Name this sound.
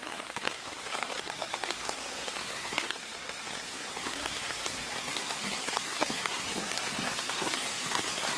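water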